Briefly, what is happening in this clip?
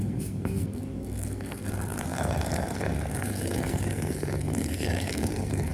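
A wooden spoon stirring dry seeds and herbs in a small glass cup: soft, irregular clicks and scrapes of seeds against the glass.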